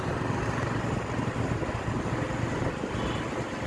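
Steady traffic and road noise recorded from a moving vehicle, with a heavy low rumble.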